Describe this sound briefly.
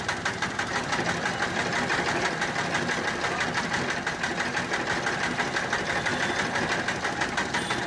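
Small stationary engine running steadily with a rapid, even chugging as it drives a sugarcane juice crusher through a belt and flywheel while cane is fed through the rollers.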